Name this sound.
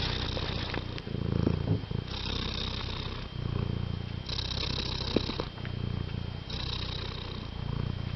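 cat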